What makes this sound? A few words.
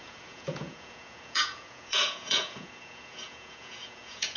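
tire iron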